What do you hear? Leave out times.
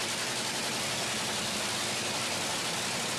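Nitromethane-burning 500-cubic-inch supercharged Hemi engine of a Top Fuel dragster running a warm-up, so loud that it fills everything as a harsh, steady noise.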